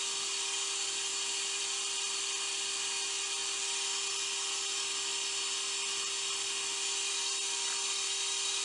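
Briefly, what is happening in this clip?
Small wood lathe running steadily with nothing cutting or sanding the spinning ash handle: a constant motor hum with one steady tone and a hiss above it.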